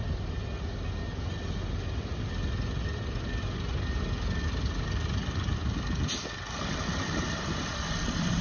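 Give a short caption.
An ALn 668 diesel railcar running on the line.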